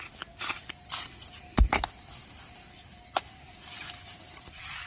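Three sharp knocks: two close together about two seconds in, the first the loudest, and a single one a second and a half later, among light rustling.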